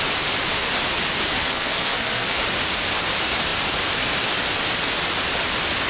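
Steady hiss of an empty audio track, with nothing else heard.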